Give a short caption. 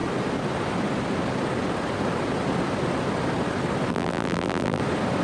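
Steady rush of wind and engine noise inside a military transport aircraft's cabin in flight with the rear ramp open.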